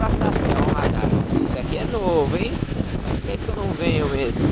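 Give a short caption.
Honda motorcycle engine running at a steady speed while riding in traffic, with wind rushing over the microphone.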